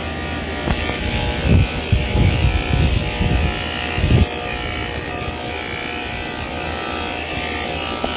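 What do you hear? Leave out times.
Electric hair clippers buzzing steadily while shaving a head.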